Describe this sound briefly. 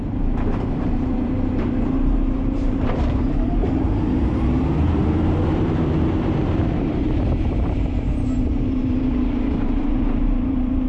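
Side-load garbage truck running, its engine rumbling steadily.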